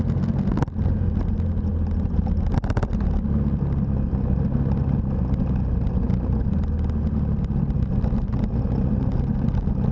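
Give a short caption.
Motorcycle engine running under way on a dirt road, its pitch rising and falling with the throttle, with a few brief dips in loudness.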